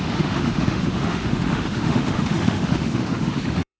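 Steady low rumbling background noise with no distinct events, cutting off abruptly near the end.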